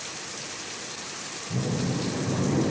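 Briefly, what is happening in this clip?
Rain falling steadily through a thunderstorm.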